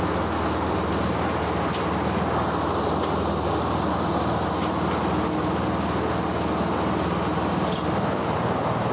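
Rotary drum chicken-plucking machine running steadily: a constant low motor hum with a hiss above it.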